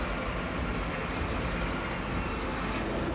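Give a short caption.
A man's short whooping shout.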